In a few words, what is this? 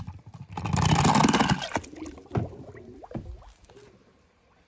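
water splash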